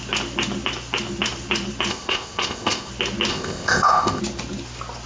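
Pump bottle of setting spray misted onto the face in a quick run of about a dozen short sprays, nearly four a second, stopping about three and a half seconds in. One sharper click follows about half a second later.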